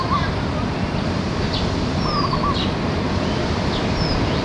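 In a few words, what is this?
birds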